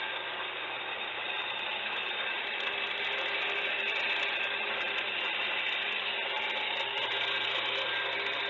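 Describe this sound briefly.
Metal-cutting bandsaw running steadily, its blade sawing through the steel wall of an old CO2 tank.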